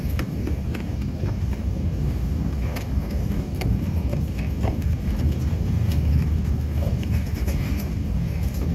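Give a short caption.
Goats moving close by: many soft clicks and rustles over a low, steady rumble.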